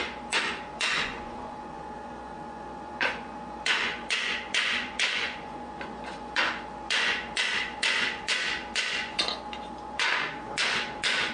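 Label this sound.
hammer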